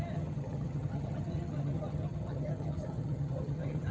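Motorcycle engine running steadily with a fast, even low pulse, with voices of people in the background.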